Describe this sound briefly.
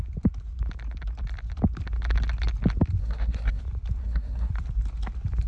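Horse's hooves clopping irregularly on dirt and rocky trail under a rider, heard over a heavy low rumble of wind and movement noise on the microphone.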